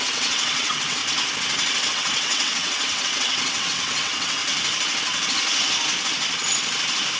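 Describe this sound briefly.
Automatic lathe running steadily, a continuous mechanical machine noise.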